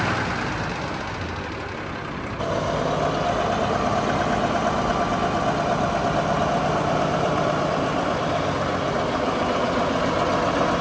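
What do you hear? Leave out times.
Fendt Favorit 610 LS tractor's diesel engine running steadily.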